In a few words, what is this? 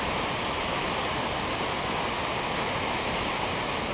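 rushing water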